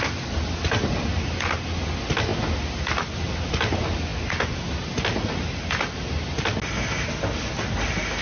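Ecosystem Quick 106 thermal film laminator running, its sheet feeder cycling with a regular click about every three-quarters of a second over a steady machine hum. From about six and a half seconds in, short bursts of air hiss join each cycle.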